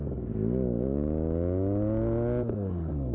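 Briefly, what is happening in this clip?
Motorcycle engine revving over a steady idle: a short rev.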